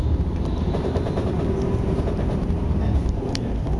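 Engine and road noise heard from inside a moving road vehicle driving in the rain: a steady low rumble, with a single sharp click about three and a half seconds in.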